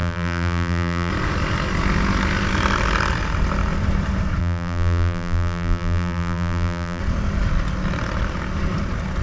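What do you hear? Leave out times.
Dirt bike engine running under way from the rider's own bike, its note rising and falling as the throttle is worked.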